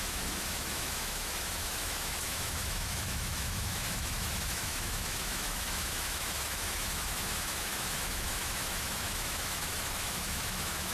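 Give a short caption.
Thunderstorm: a steady hiss of rain with low rumbles of distant thunder.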